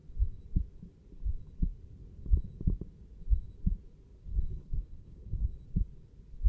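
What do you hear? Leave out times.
Heartbeat.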